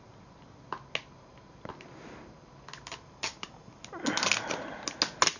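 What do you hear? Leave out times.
A plastic DVD case being handled and opened: scattered sharp clicks.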